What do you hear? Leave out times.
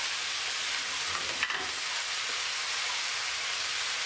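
Chopped mixed vegetables sizzling in hot oil in a pan, a steady hiss.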